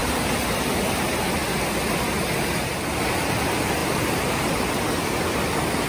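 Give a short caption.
Steady rush of a mountain stream tumbling over rocks.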